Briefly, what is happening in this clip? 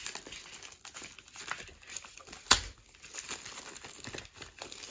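Plastic shrink wrap being pulled and torn off a cardboard box set by hand, crinkling irregularly.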